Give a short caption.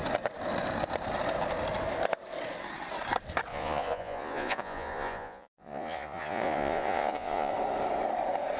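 Skateboard wheels rolling over a concrete skatepark surface, with frequent sharp clacks and knocks of the board.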